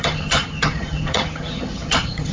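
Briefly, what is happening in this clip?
Light metallic clicks, about ten at irregular intervals, from the throttle linkage of an individual throttle body kit being worked by hand.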